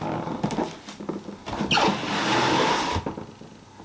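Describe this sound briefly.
Cardboard shoebox being handled and turned in the hands, making scraping and rubbing noises in several bouts.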